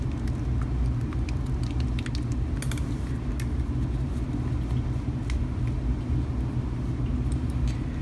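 Steady low background hum, with a few small sharp clicks as a small plastic paint jar is unscrewed and its lid set down on the table.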